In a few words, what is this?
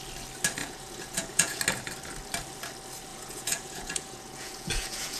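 frying oil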